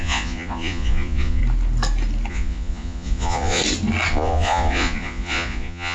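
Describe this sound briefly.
A person chewing a mouthful of frosted corn flakes cereal in milk, with many irregular crisp crunches.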